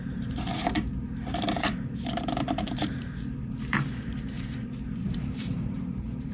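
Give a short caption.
Metal palette knife scraping and spreading modeling paste across a plastic stencil on paper.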